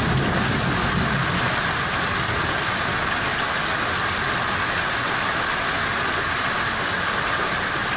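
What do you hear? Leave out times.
Steady rain falling.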